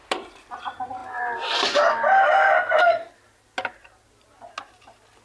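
A rooster crows once, a long call of about a second and a half. Around it come a few sharp clinks of a metal skimmer against the aluminium cooking pot.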